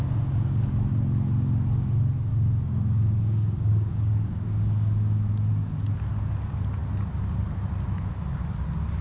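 An engine running steadily with a low hum, easing off a little about five and a half seconds in, with a few faint light ticks later on.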